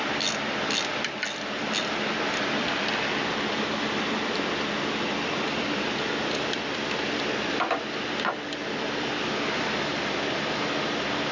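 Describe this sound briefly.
Scattered light clicks and clinks of hand tools and engine parts as the spark plugs of a Yamaha 150 hp four-stroke outboard are worked on by hand.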